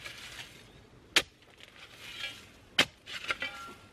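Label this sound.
knocks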